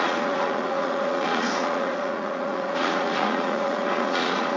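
Drop-forge shop noise: a steady machinery din under a thin constant hum, with a hiss that swells about every second and a half.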